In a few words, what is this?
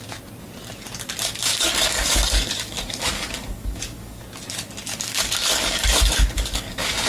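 foil wrapper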